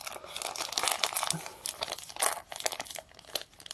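Small white paper packet crinkling and rustling in the hands as it is worked open, in a quick run of sharp little crackles.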